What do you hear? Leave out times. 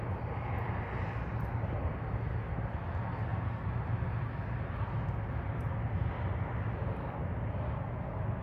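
Steady low rumble of outdoor background noise, even and unbroken, heaviest in the bass.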